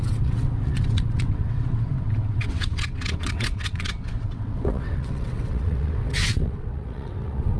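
Ratchet strap being worked by hand: a quick run of about eight sharp clicks from the ratchet buckle near the middle, then a short swish of strap webbing being pulled. This is set over the steady low hum of an idling truck diesel engine.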